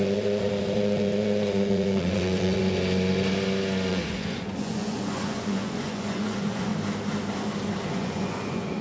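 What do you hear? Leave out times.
Racing car engines running, loud and steady.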